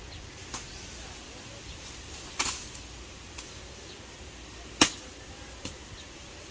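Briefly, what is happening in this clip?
A bolo knife chopping into a felled banana trunk.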